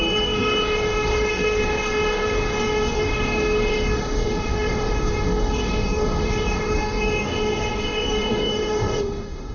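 A steady, unwavering tone with a full set of overtones, held for about ten seconds and then cutting off abruptly near the end.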